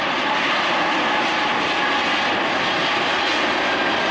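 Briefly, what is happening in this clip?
Boeing 777-300ER's GE90-115B turbofan engines spooling up for takeoff.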